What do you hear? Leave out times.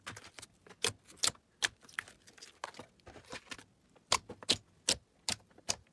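Slime being pressed and squeezed by hand, giving rapid crackling clicks and pops over a low rumble.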